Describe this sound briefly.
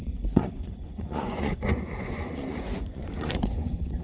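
Muffled underwater rumble and sloshing picked up by a camera held under water while beavers swim right around it.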